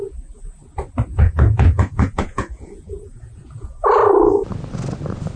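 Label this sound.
cat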